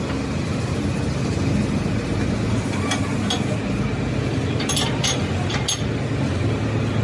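Metal parts clinking against each other on a lathe, about five sharp clinks in the second half, over a steady low machine hum.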